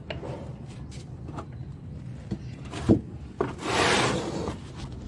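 Potting soil being scooped and scraped out of a pot with a flat scoop: scattered scrapes and small knocks, then a louder gritty rush of soil about four seconds in.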